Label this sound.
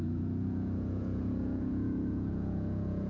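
ATV engine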